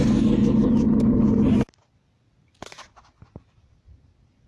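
A steady engine running with a constant low hum, cutting off suddenly about one and a half seconds in; after that only a few faint clicks.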